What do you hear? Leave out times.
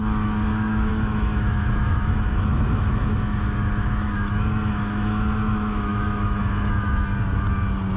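Polaris snowmobile engine running steadily under way, its pitch wavering slightly up and down with the throttle, over a constant rushing noise.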